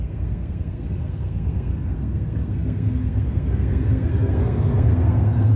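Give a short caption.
Freight cars of a passing mixed freight train rolling by.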